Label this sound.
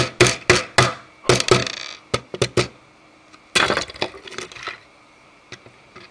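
plastic knocking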